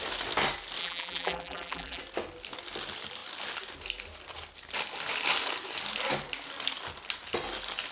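Paper deli bag and wrapping crinkling and rustling as it is unfolded by hand, with the clear plastic film around the sliced ham crackling as it is opened near the end.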